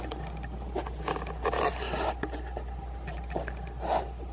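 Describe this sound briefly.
A dog digging and nosing into its fleece bed, a run of fabric rustling and scratching.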